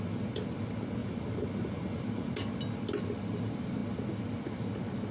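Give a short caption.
Scattered metallic clinks and taps of pliers and a coil spring against the steel actuating discs of a Farmall 450 brake as a new spring is pushed into place.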